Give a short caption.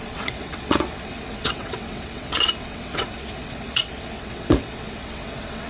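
Irregularly spaced clicks and knocks of hands handling an opened electric fence charger, moving its circuit board and capacitor in the plastic case, over a steady low hum.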